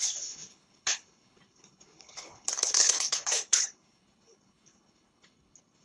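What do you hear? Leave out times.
Kitchen handling noises next to the stove.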